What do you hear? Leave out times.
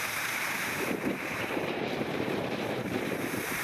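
Wind rushing over the microphone as a skier runs downhill, with skis sliding and scraping on the snow.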